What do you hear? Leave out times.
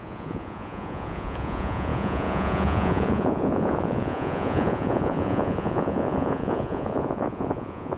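Motor vehicle noise with wind buffeting the microphone.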